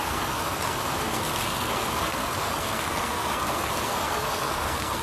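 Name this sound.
rain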